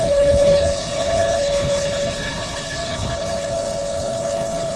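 DATRON 5-axis CNC machine's high-speed milling spindle whining steadily on two close high tones while a small tool drills holes into a part, with a steady hiss of coolant spray.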